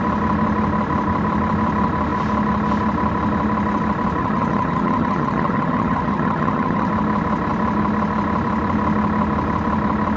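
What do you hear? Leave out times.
Cummins ISL9 inline-six diesel engine of a 2011 NABI 40-SFW transit bus, heard from on board, running steadily at an unchanging pitch with the HVAC switched off. A few faint ticks come and go.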